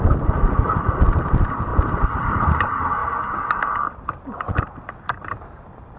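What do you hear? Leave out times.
Fat-tire e-bike riding.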